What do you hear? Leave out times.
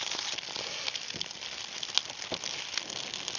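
Freshly lit birch bark and kindling burning in a small campfire, crackling and popping with many small sharp snaps.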